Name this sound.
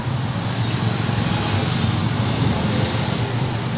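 vehicle engine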